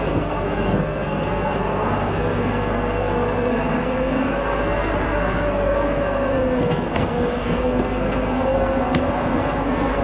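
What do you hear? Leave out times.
Skid steer loader running while pushing snow with its bucket: a steady engine drone with a hydraulic and drive whine that slowly rises and falls in pitch as the machine works.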